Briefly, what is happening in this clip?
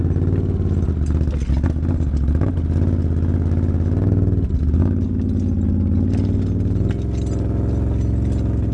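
ATV engine running under way, its pitch rising and falling with the throttle, with scattered clanks and rattles.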